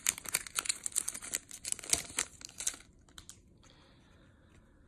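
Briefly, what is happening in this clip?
A foil Yu-Gi-Oh booster pack torn open by hand, its wrapper tearing and crinkling in a dense run of crackles.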